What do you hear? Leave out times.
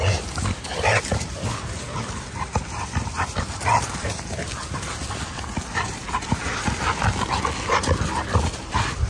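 American bully dogs playing together.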